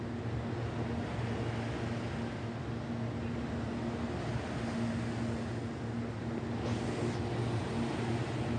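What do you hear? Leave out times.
Electric commuter train running along a station platform: a steady low electrical hum over the rolling rumble of the cars.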